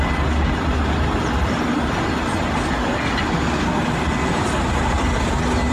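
South West Trains electric multiple-unit running past across the tracks: a steady rail rumble with a low rumble that swells and fades.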